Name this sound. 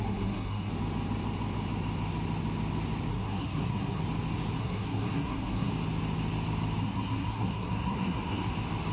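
diesel train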